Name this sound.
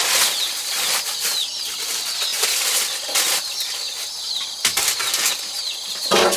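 birds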